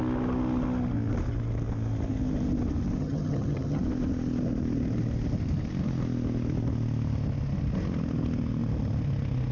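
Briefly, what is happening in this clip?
Husqvarna 701's single-cylinder four-stroke engine running under way, its note rising and falling with throttle and gear changes.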